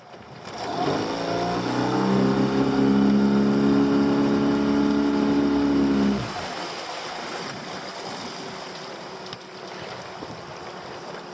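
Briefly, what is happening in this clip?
Small open fishing boat under way, its motor running with water and wind noise.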